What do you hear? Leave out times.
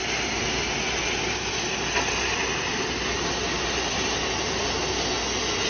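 Laser cutting machine running while it cuts a plywood die board: a steady hissing rush of air from the machine, with a few brief sharp clicks.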